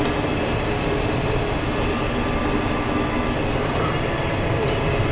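Corn combine harvester running steadily while harvesting, heard from inside its cab.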